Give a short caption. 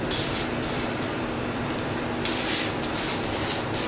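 Kitchen cooking sounds.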